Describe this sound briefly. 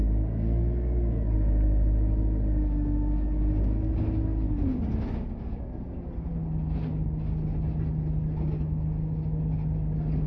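Single-deck bus engine heard from inside the saloon: a steady idling hum.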